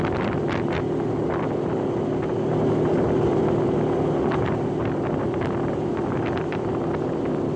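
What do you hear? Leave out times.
ATV engine running steadily while riding, with wind buffeting the microphone. The sound cuts out for an instant late on.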